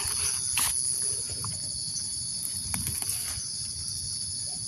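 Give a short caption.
Insects chirring steadily in two high-pitched bands.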